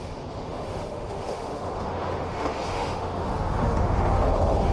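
Radio-controlled racing trucks running on a dirt track, getting louder as one passes close about four seconds in.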